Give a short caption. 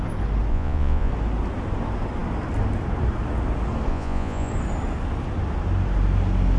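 City street traffic.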